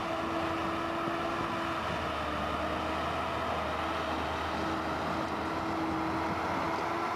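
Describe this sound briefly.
Case 450CT compact track loader's diesel engine running steadily under load as the machine drives back and forth, its pitch wavering slightly.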